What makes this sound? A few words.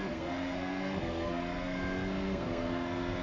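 race car engine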